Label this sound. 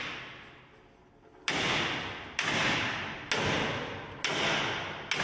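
hammer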